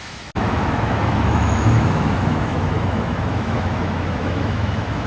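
Road traffic noise from a moving car: a steady rumble with hiss that cuts in abruptly less than half a second in and drops away suddenly near the end.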